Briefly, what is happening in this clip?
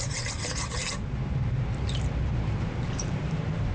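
Steel kitchen knife blade rubbed rapidly back and forth on a wet sharpening stone, a steady rasping grind.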